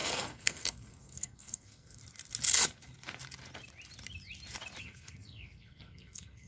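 Velcro strap on a pop-up soccer goal's net being pulled open and pressed around the frame pole, with rustling of the nylon netting and fabric sleeve. There is one loud rip a little under three seconds in. Birds chirp faintly now and then.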